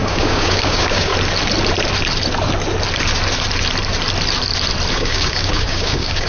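Water rushing and splashing along the hull of a moving boat, over the steady low hum of its engine, with scattered light clicks.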